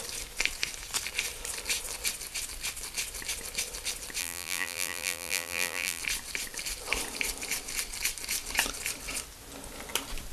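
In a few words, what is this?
screwdriver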